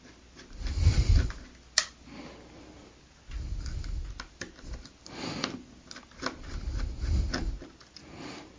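Handling noise from a partly disassembled Square Terminal: scattered light clicks and taps of its plastic and metal parts and circuit board under the fingers, with a few dull bumps as the unit shifts on the bench. The sharpest click comes about two seconds in.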